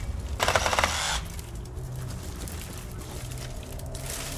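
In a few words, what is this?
reciprocating saw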